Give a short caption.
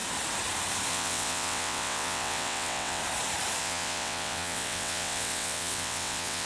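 Steady noise of dense city traffic.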